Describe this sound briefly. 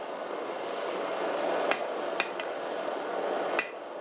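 Blacksmith's hand hammer striking a red-hot steel bar on an anvil as it is tapered for a hook.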